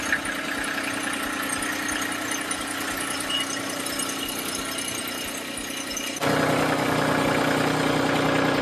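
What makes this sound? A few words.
tractor engine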